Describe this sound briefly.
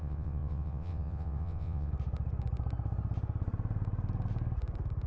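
Honda H'ness CB350's single-cylinder engine running at low speed with a steady, even pulse.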